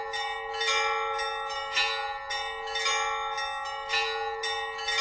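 Bells ringing in a quick, even run of strikes, about two a second with a heavier stroke roughly every second, over a lasting ring of several tones.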